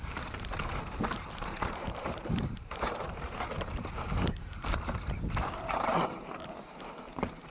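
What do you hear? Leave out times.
Mountain bike riding fast down a dirt forest trail: tyres rolling over dirt and roots with frequent sharp knocks and rattles from the bike, over a steady low rumble.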